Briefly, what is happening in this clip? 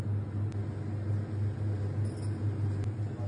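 Steady low mechanical hum that does not change, with fainter droning overtones above it.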